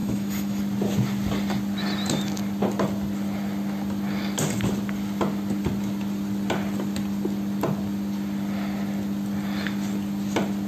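Scattered light taps and clicks of a Siamese cat's paws striking a laptop's screen and keyboard, irregular, with the sharpest tap about halfway through. A steady low hum runs underneath.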